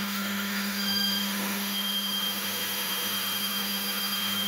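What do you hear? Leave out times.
Bee vacuum running steadily on gentle suction, air rushing through a corrugated hose as honeybees from a swarm are drawn in. It gives a steady low hum with a thin high whine over the rush of air.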